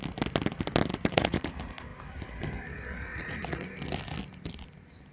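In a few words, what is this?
handling noise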